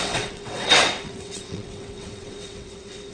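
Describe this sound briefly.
Electrolux EDV 7552 vented tumble dryer switched on for a test run after its drum-roller repair.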